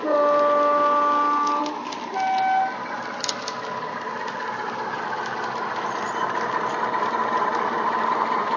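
Heljan Class 45 model locomotive's DCC sound decoder, a Legomanbiffo Sulzer diesel sound file through an EM1 speaker, sounding a two-tone horn: a long low note, then a short higher one. The diesel engine sound then runs steadily, growing louder as the model approaches.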